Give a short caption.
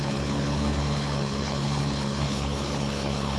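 Jet-drive motor on a fishing kayak running steadily at cruising speed.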